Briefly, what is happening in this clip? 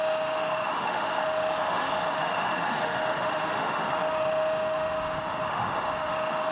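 Jet airliner engines running: a steady rushing noise with two held whining tones, one middling and one high.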